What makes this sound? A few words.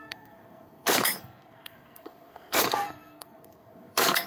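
rifle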